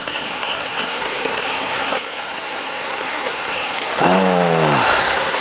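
Steady rain falling on a pond's surface. About four seconds in, one loud animal call slides down in pitch for under a second.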